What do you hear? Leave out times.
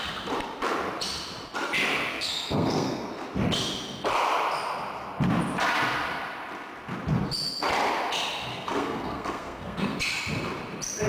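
Squash rally.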